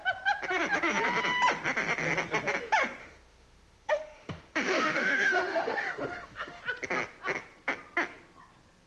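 Small hand-held calls blown in quick quacking, honking squawks that bend up and down in pitch, with a quiet pause about two and a half seconds in.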